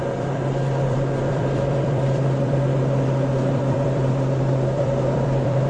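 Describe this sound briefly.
Turboprop engine and propeller drone heard from inside the cabin.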